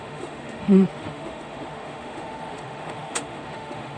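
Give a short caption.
Someone chewing green mango with a spicy dip.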